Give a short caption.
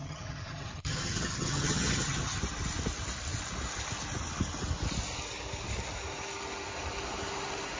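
Electric irrigation surface pump, fed by borehole lift pumps, running just after start-up as water comes through to it.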